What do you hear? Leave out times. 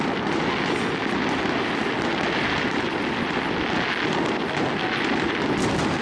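Fireworks display in a dense barrage: aerial shells bursting one after another over continuous crackling.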